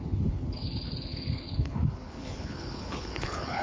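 A rooster crowing, one call lasting about a second, followed by two sharp clicks.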